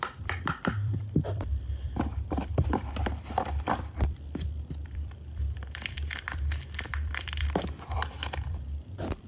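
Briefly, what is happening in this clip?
Hands handling plastic fidget toys and a clear plastic storage box: a string of small clicks, taps and knocks.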